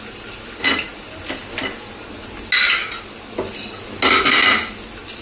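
A spoon clinking and scraping against a large metal cooking pot while stirring, with a ringing knock about three seconds in and a louder cluster of ringing clinks about a second later. Underneath is a low steady sizzle of whole spices and chopped garlic and ginger frying in oil.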